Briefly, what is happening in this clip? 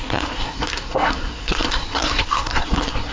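Close-up biting and chewing of a hard-coated pink ball treat on a stick: a string of irregular, crisp crunches as the coating cracks between the teeth.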